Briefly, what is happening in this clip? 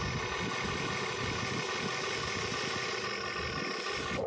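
Electric motors and gearing of a 1:20 scale Diecast Masters CAT 330D L all-metal RC excavator whining as the boom, arm and bucket work and the upper body swings, stopping and starting several times, with a few sharp clicks.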